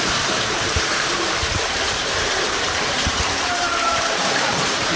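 Water flowing through a narrow rock tunnel, a steady rushing, with a few dull knocks from people walking through it.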